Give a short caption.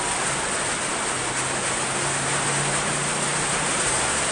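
Fairly heavy rain falling steadily, an even hiss with no break.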